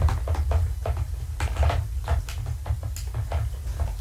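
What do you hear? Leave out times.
Kittens batting the ball around a Catit plastic trackball toy: irregular clicks and rattles of the ball and plastic track, over a steady low hum.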